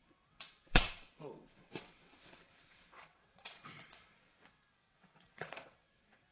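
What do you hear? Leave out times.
A parcel being opened by hand: several sharp cracks and rustles of its packaging.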